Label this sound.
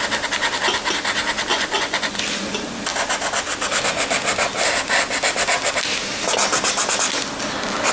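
pencil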